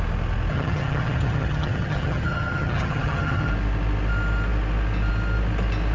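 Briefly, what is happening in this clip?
Heavy equipment engine running steadily, with a backup alarm beeping in short runs several times as the machine moves in reverse, and a few metal knocks.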